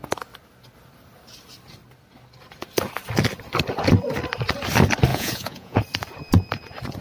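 Plastic courier mailer bag rustling and crackling as it is handled and opened, with scattered sharp clicks, getting much denser and louder from about two and a half seconds in.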